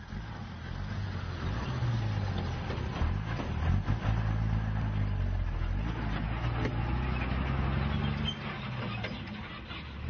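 Motor vehicle engine running at low speed, a steady low hum that shifts slightly in pitch a few times.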